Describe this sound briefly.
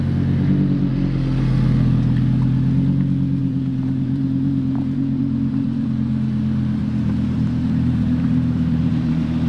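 Car driving at a steady speed: an even engine drone with road noise.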